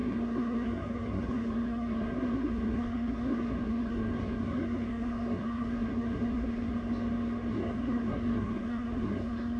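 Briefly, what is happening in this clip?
Egg incubator running: a steady mechanical hum from its fan and motor, with a constant low tone.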